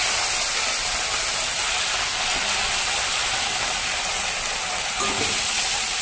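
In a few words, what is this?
frying food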